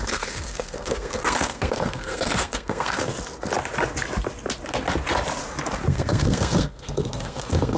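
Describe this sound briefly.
Cardboard packing pieces and plastic wrap rustling, crinkling and scraping as parts are pulled out of a shipping box, in a run of irregular, sharp crackles.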